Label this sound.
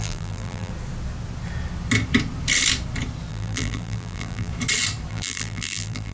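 ratchet wrench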